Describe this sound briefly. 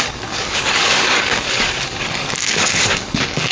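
Plastic wrapping crinkling and rustling as a boxed loudspeaker is handled and unwrapped.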